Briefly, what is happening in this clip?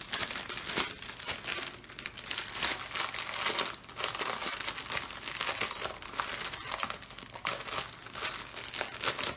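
Clear plastic bag crinkling as it is handled and opened, the small packets of diamond-painting drills inside shifting against each other, in a steady run of quick rustles.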